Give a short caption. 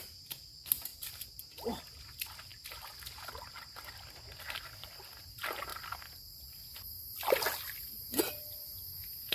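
Water splashing and trickling in short, irregular bursts as something is handled in water by hand, with a few sharper knocks.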